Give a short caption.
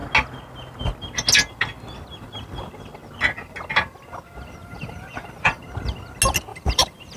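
Nuts and bolts on a metal satellite dish mount being tightened, making irregular metallic clicks and knocks. This locks the dish's aim after the signal has been peaked.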